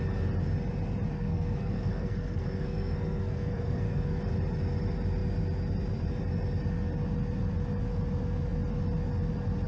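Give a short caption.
Brazilian Air Force helicopter in flight, heard from inside the cabin: a steady drone of engine and rotor with a constant whine over it.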